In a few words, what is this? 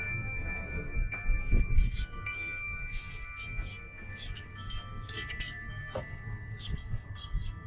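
wind chime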